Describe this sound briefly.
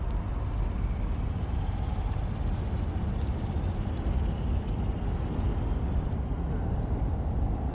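City road traffic: a steady low rumble of passing cars, buses and trucks.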